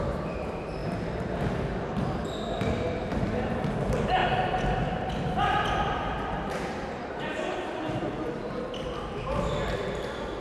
Lithuania, Utena, basketball in a new school sport hall
18 January 2011